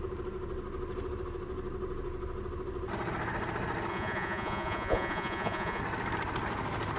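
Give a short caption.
Yamaha 9.9 hp two-stroke outboard running steadily, a constant engine drone, as it pushes a heavily loaded 27-foot sailboat: the motor is underpowered for the load.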